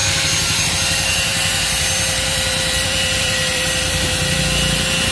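Small angle grinder running under load, its disc cutting through a thin metal rod: a steady high motor whine over a continuous grinding hiss.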